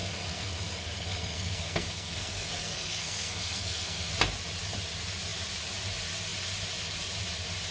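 Sliced onions, bell peppers and green olives sizzling in olive oil in a nonstick pan as a silicone spatula stirs them, with two sharp knocks, about one and a half and four seconds in, the second the louder.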